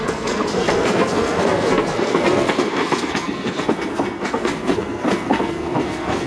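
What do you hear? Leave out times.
Railroad passenger cars and a caboose rolling past at close range, their steel wheels clicking over the rail joints in a quick clickety-clack over a steady rumble.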